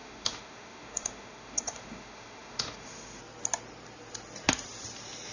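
Irregular clicks of computer keyboard keys and mouse buttons, about a dozen short taps, the sharpest a little past three-quarters of the way through, over a faint steady hiss.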